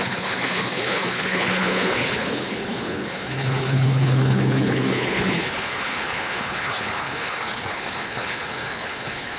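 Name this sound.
motorboat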